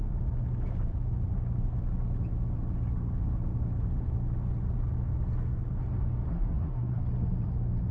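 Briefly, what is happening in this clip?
Steady engine drone and road noise heard from inside a moving bus, with a few faint knocks from the body.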